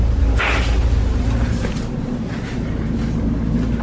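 A steady low hum with one brief clunk about half a second in.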